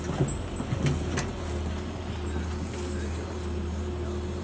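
Excavator engine running steadily with a low hum, with a few sharp knocks from the machine about half a second and just over a second in as the bucket digs.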